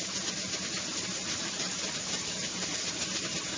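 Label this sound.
hiss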